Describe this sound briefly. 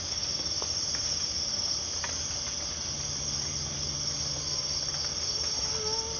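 Night chorus of crickets and other insects.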